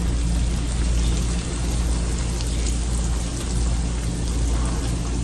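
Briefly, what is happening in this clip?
Panko-breaded chicken cutlet shallow-frying in hot vegetable oil in a skillet: a steady sizzle with small crackles.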